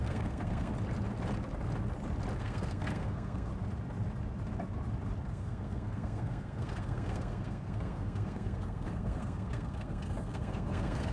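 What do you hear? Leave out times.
A vehicle driving on an unpaved gravel road, heard from inside the cab: a steady engine and tyre rumble with frequent small knocks and rattles from the rough surface.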